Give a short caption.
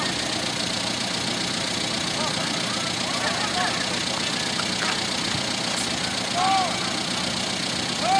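Distant shouts and calls from players on a football pitch, coming in short scattered bursts over a steady low background rumble.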